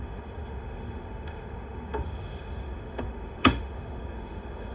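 Fold-out seat table and the hinged lid of its litter-bin compartment being handled: a few light clicks, then a sharp clack about three and a half seconds in as the panel is shut. Under it runs a steady low rumble of the train coach.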